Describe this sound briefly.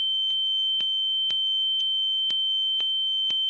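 Steady sine-wave tone of about 3.1 kHz from an audio function generator, played through a loudspeaker.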